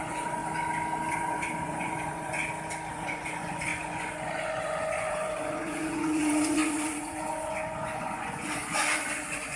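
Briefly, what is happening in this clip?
Tractor-mounted napier (elephant grass) harvester running behind a New Holland tractor while cutting standing grass.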